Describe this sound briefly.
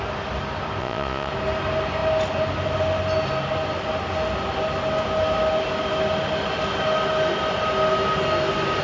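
Koleje Małopolskie EN64 electric multiple unit drawing in slowly.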